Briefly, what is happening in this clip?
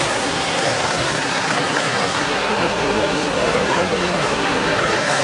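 Go-kart engines running on an indoor track as karts lap past, a loud steady mechanical din with no single pass standing out, inside a large karting hall.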